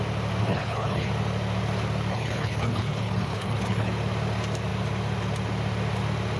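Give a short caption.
Mahindra compact tractor's diesel engine running steadily while its front loader scoops and dumps dirt.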